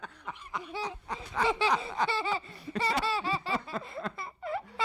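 A young boy and a man laughing together, in quick repeated giggles.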